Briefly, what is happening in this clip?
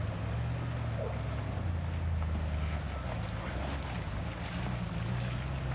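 A Land Rover Defender's engine working in low gear through a rocky creek crossing.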